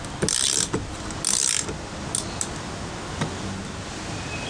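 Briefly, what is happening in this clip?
Socket ratchet wrench clicking as it is worked back and forth to undo a rusty nut on an old brass blowtorch's burner.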